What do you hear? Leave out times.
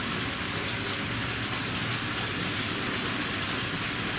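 N-scale model trains running through the staging yard and helix.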